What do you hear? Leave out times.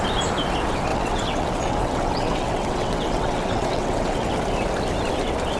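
Steady rushing of wind and road noise from travelling along a country road, with birds chirping and singing throughout in the background.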